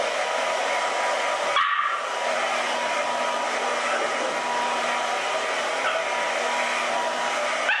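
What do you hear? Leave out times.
Handheld hair dryer blowing steadily, a constant rushing air noise with a steady whine, dipping briefly a few times. A West Highland White Terrier puppy barks at it now and then.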